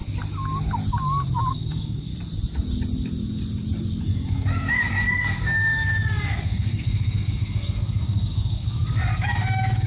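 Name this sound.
rooster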